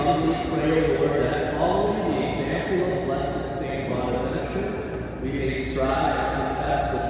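A priest's voice praying aloud.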